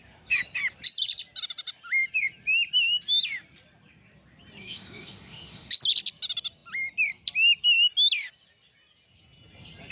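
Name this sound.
magpie-robin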